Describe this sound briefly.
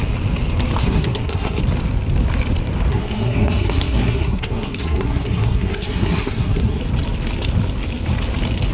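Wind buffeting an action camera's microphone while riding a mountain bike on a rough trail: a steady low rumble with tyre noise and many small rattles and clicks from the bike.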